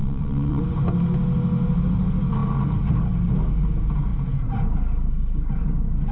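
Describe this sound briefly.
Garbage truck engine running steadily, heard from inside the rear hopper, with scattered rattles and knocks.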